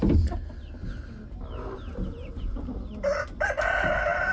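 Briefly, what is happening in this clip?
Rooster crowing.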